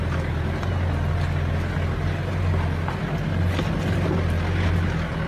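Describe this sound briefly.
Mitsubishi Pajero engine running steadily at low revs as the 4WD crawls over loose rocks. A few sharp clicks sound over it.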